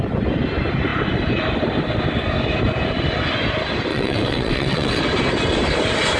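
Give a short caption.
Twin-engine jet airliner on landing approach with its gear down, passing low overhead. The engine roar.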